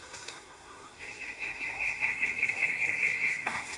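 A high, evenly pulsed trilling call from a small wild creature in forest undergrowth, holding one pitch. It starts about a second in, lasts about two and a half seconds, and ends with a short crackle.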